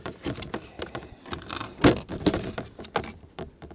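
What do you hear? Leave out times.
Hands working a homemade bird trap, a plastic basket and the bent-wire trigger and metal pan of a stripped mouse-trap base, close by.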